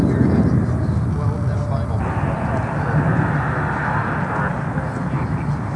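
A steady low outdoor rumble with faint, distant voices over it.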